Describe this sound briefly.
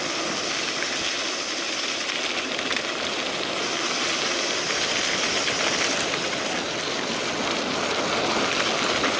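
Mountain bike rolling along a gravel dirt road: steady tyre noise on the gravel, with the bike rattling over the bumps.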